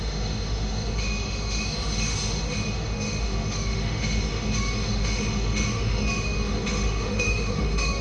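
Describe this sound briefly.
Union Pacific diesel locomotive approaching slowly, its engine rumble growing steadily louder.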